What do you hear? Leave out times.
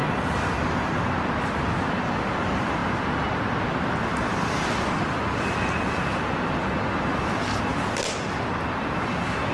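Steady city traffic noise.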